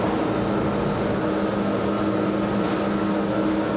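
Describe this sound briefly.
Station machinery of a 1979 Montaz Mautino six-seat gondola lift running, with cabins moving through the station: a loud, steady mechanical drone with a constant hum at several pitches.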